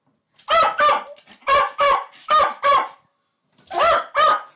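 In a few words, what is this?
dog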